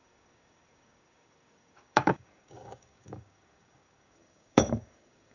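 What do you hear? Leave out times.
Metal fork clinking against a small glass bowl while spearing kiwi pieces.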